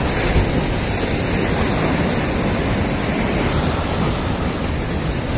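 Sea surf washing against the boulders of a rock seawall, a steady rush of breaking water, with wind on the microphone.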